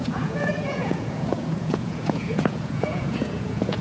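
Footsteps on asphalt pavement: a series of faint, irregular clicks and scuffs of shoes, about one every half second.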